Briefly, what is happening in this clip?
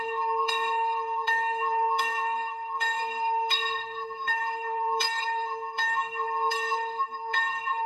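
A single church bell with a strike note of a'' (a2) swinging and ringing.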